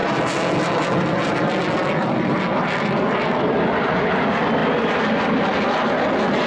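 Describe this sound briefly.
Loud, steady jet noise of an F-16 fighter flying overhead and banking through its display turns.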